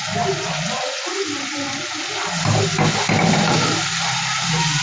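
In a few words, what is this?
frying food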